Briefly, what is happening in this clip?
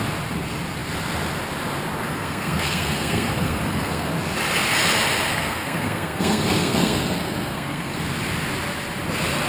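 Ice hockey play echoing around an indoor rink.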